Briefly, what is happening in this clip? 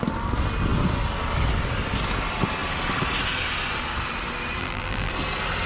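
A 2008 Toyota Camry CE's four-cylinder engine idling steadily, heard from beneath the front of the car.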